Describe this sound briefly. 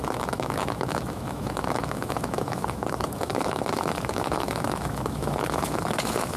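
Steady rain falling, an even hiss of rain dotted with many small sharp ticks of single drops.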